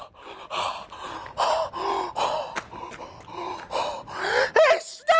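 A man gasping and panting in excitement, a run of short breathy bursts, then a rising cry that turns into a long, loud yell near the end.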